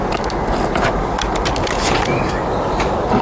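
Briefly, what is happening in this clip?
Small irregular clicks and taps from a jeweller's screwdriver and fingers working at the plastic tender chassis of a Hornby J36 model locomotive, undoing screws and handling the chassis, over a faint steady background noise.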